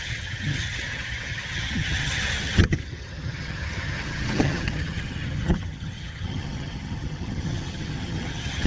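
Water splashing and hissing around a sea kayak being paddled through choppy, wind-driven waves, with wind buffeting the microphone. Two sharp knocks, about two and a half and five and a half seconds in.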